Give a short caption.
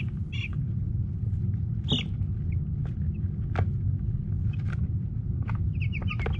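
Cornish cross chicks peeping.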